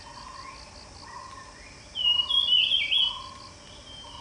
顏氏牧場, 埔里鎮桃米里 - In the morning
birds sound
Zoom H2n MS+XY
Puli Township, 水上巷28號